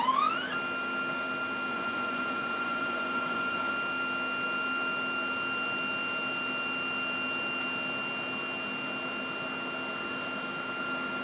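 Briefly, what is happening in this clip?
Heidelberg Saphir HiRes film scanner's tray drive motor pulling the negative tray into the scanner.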